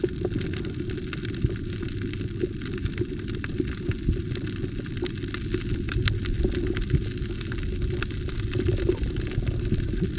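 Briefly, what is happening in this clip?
Underwater audio of a camera moving over a coral reef: a steady muffled low rumble of water with many small crackling clicks.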